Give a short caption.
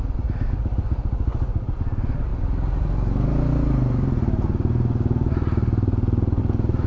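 Honda CB150X's single-cylinder engine running as the motorcycle rides along, heard from on the bike.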